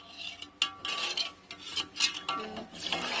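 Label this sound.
pouring water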